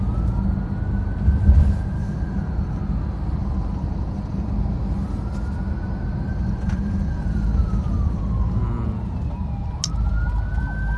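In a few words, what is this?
siren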